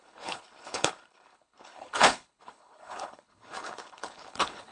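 Clear plastic bags full of small plastic building bricks crinkling as they are handled, in a series of short rustles with the loose bricks shifting inside.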